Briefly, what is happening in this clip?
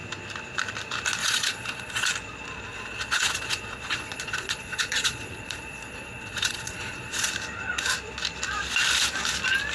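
Flat plastic strapping strips crackling and clicking as they are bent, slid and pushed through a hand weave, with sharp irregular clicks.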